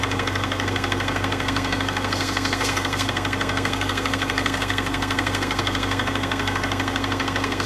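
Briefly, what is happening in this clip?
Film projector running: a steady mechanical clatter and hum that stays the same throughout.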